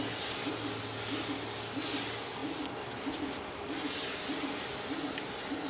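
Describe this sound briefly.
Aerosol can of Suave Max Hold hairspray spraying in a steady hiss onto a glass 3D-printer bed, with two brief pauses.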